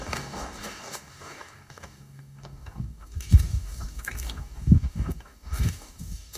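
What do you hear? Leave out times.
Canoe paddling: a wooden paddle pulling through lake water.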